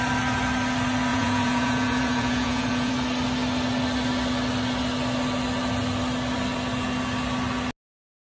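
Battery-powered Tennant T600 walk-behind floor scrubber running: a steady electric hum with a constant low tone from its scrub-brush and vacuum motors. It cuts off suddenly near the end.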